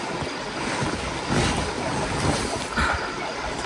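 Creek water running steadily, with wind gusting against the microphone in irregular low rumbles.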